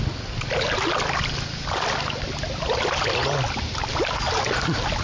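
Shallow river water splashing and dripping in irregular bursts as a cast net is hauled in and gathered by hand.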